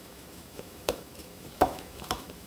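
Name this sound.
sticker peeling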